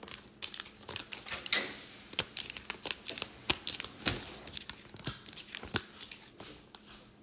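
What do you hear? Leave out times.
A deck of tarot cards being handled and shuffled: irregular soft clicks and flicks of the cards throughout.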